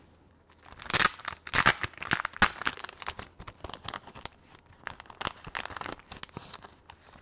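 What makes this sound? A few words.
stickers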